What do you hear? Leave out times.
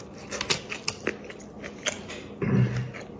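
Close-up chewing of a mouthful of flatbread sandwich with lettuce and peppers, mouth closed: a steady run of small wet clicks and smacks.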